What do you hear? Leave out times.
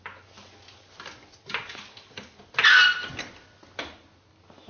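Floor jack squeaking with each stroke of its pump handle as it lifts the car.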